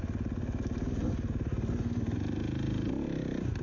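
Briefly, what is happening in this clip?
Off-road dirt bike engine running under changing throttle, the pitch rising and falling as it is ridden.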